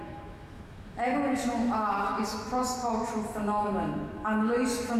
neoscenes: Talking Blak - Tony Birch - neoscenes: Talking Blak
Melbourne VIC, Australia